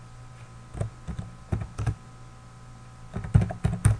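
Computer keyboard keystrokes: a few separate taps, then a quicker cluster of keys near the end, over a low steady hum.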